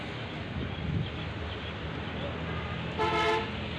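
Steady outdoor traffic noise, with a vehicle horn giving one short honk about three seconds in, the loudest sound.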